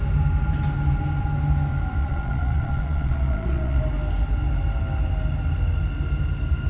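Dubai Metro train running, heard from inside the carriage: a steady low rumble with a high motor whine, one tone of which glides slowly down in pitch a second or two in.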